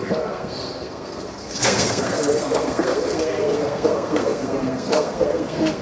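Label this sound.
starting traps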